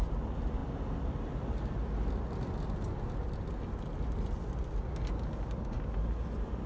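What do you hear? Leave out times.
Steady low rumble of a car's engine and tyres on the road, heard from inside the cabin while driving, with a faint rattle or click now and then.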